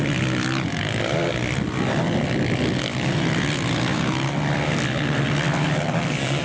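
Several motocross bikes racing over jumps, their engines revving together in overlapping waves that rise and fall in pitch.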